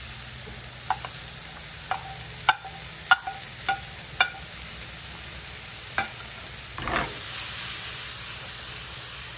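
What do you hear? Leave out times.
Chopped vegetables sizzling in a nonstick frying pan, with a wooden spatula clicking and scraping against the pan as it stirs.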